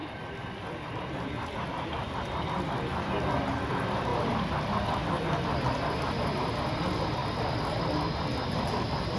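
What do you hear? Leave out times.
BLI Paragon 3 model steam locomotives running with their sound decoders on.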